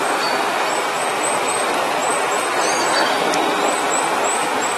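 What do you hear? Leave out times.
Woodland ambience: a steady rushing background hiss with long series of very high, thin bird calls repeating throughout.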